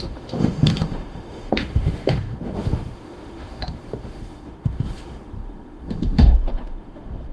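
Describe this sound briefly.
Hand press with a hole-punch die punching through the tote's fabric base.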